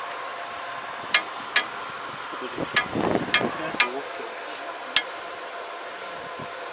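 About five sharp metal clanks, a second or so apart, as the bent pointed crop divider on the header of an Iseki ER470 combine is handled and fitted back by hand. The clanks sound over a steady hum.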